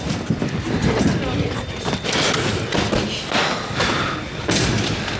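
A handful of sharp knocks and thuds from movement on a stage, several close together in the middle, under faint murmuring voices.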